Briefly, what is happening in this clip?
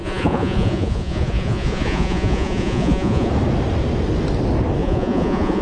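Ocean surf breaking and washing up the sand, with wind noise on the microphone.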